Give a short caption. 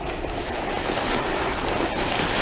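Outdoor ambience with a low wind rumble on the microphone.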